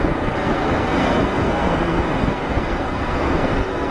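Steady riding noise of a Royal Enfield Continental GT650 cruising at highway speed, about 118 km/h: wind rush over the microphone with the 648 cc parallel-twin engine running underneath.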